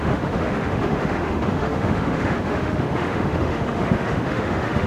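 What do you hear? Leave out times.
Strong wind roaring across a foam-covered microphone fitted with a furry windscreen: an uneven, rumbling roar with no let-up.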